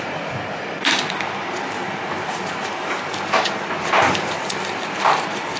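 A series of light, irregular clicks and taps in a small room, beginning about half a second in, the sharpest first.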